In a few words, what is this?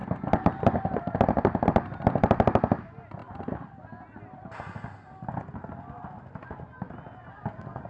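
paintball marker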